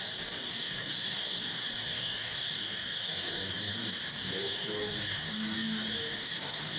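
Steady, high-pitched insect chorus of the tropical forest, with faint voice-like sounds in the middle.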